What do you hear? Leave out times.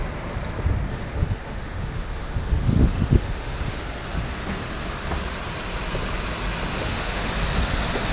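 Wind on the microphone mixed with traffic noise from a car driving over the wooden plank deck of a steel bridge.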